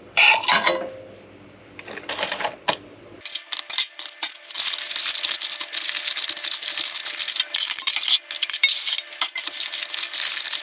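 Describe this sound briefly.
A metal spoon scraping and clinking as crumbly goat cheese curds are scooped from a stainless steel pan and packed into a parchment-lined cheese mold.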